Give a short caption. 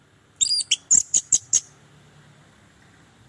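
Orange-headed thrush singing in five bursts of quick, high, falling notes, with short pauses between them.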